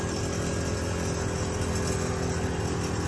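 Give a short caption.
Onboard air compressor of a Ram 3500 tow truck running, a steady mechanical drone with no break.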